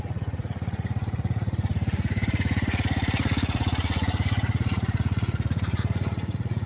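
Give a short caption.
Diesel-electric locomotive engine of a CC206 running as the train gets under way.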